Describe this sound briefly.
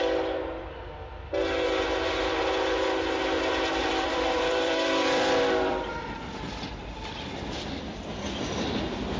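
Approaching diesel freight locomotive sounds its multi-note air horn in the grade-crossing pattern: two long blasts, a short one, and a final long one. A low rumble comes before the horn, and after the last blast the freight cars roll past with wheels clicking over the rail joints.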